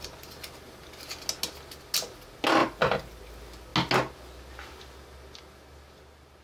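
Plastic parts of a PlayStation Eye camera being handled and fitted together: a few light ticks, then about five sharper clicks and knocks between one and a half and four seconds in.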